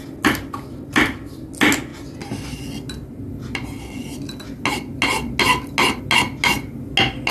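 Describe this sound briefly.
Kitchen knife slicing small chillies on a wooden cutting board.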